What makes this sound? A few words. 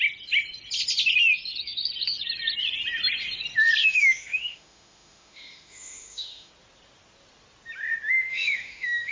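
bird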